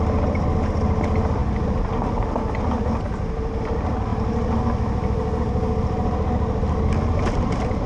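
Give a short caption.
Motorcycle engine running steadily at road speed on a rough gravel track, heard from on board the bike, with a few sharp knocks.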